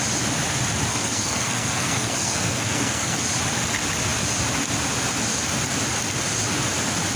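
Steady rushing of water in a rocky stream, an even noise that does not let up.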